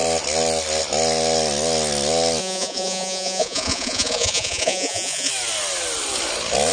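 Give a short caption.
Stihl MS 231 two-stroke chainsaw revving and cutting wood, its pitch sagging under load and recovering. It drops back to idle between several short cuts.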